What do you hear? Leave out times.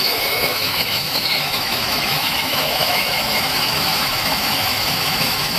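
Large wood-cutting band saw slicing through a log: a steady, high hiss that holds constant throughout.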